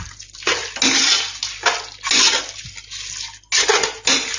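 Spatula stirring mutton and masala in a pressure cooker pot: a few scraping strokes, each starting with a sharp knock of the spatula against the pot's metal side, and the sound stops abruptly near the end.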